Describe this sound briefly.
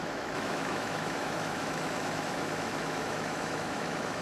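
Steady drone of an idling engine, with even noise over it.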